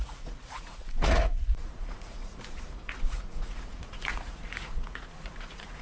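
A van's driver door slammed shut, one heavy thud about half a second in, followed by footsteps on tarmac with light scuffs and clicks.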